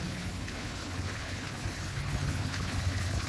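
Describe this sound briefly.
Steady light rain falling on wet pavement and puddles, an even hiss, with a low hum underneath.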